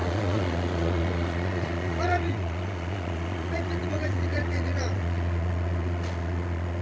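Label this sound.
truck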